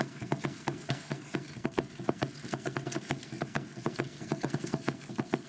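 Azteca dancers' ayoyote seed-pod ankle rattles shaking with each stamped step, a dense, rapid clatter in a steady rhythm over a low pulsing beat.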